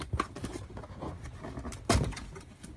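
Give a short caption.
Hands working at a taped cardboard box flap, scattered scrapes, taps and rustles as the tape is pried loose.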